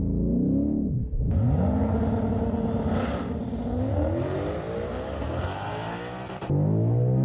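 Whipple-supercharged Ford Mustang GT V8 launching on a drag strip and accelerating hard. Its pitch climbs in repeated sweeps, dropping at each gear change. It is heard in turn from inside the cabin, from the stands with a second car racing alongside, and from the cabin again.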